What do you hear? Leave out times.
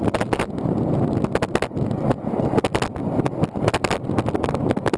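Longboard wheels rolling over asphalt, heard from a camera mounted on the deck: a steady rough rumble with frequent sharp clacks.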